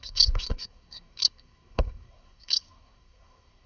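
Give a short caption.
House martin calls.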